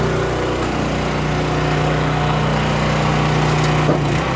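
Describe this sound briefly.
An engine running steadily, its note shifting now and then as the load changes, with a few sharp knocks.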